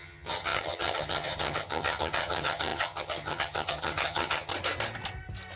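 A red plastic electrical back box being cut by hand with quick, rapid back-and-forth strokes. The cutting starts about half a second in and stops shortly before the end.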